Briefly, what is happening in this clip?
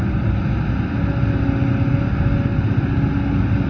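Kobelco SK200 hydraulic excavator's diesel engine running steadily under working load as the machine swings and dumps a bucket of soil. Its pitch shifts a little as it works.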